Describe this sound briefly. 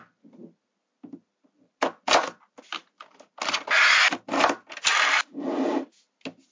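Small magnetic balls clicking and clattering as hands snap and press rows and slabs of them together: quick sharp clicks and short rattling bursts.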